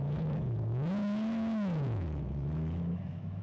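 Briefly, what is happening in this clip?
GT race car's engine revving as the car pulls out of its pit box and accelerates away after a pit stop.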